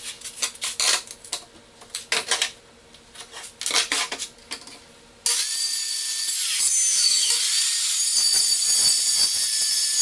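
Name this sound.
circular saw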